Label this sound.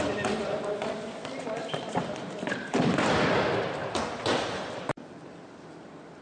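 handball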